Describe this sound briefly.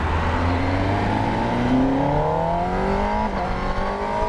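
Kawasaki Ninja ZX-10R's inline-four engine running under way, its revs climbing in repeated rising sweeps as the bike accelerates through the gears, with spells of steadier running between them.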